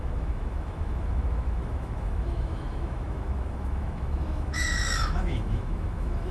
Schiffsteg, warten auf Überfahrt, Luino - Cannobio
Schiff, Luino-Cannobio, Winteratmosphäre, Möven, Motorengeräusche, Wartende, Passagiere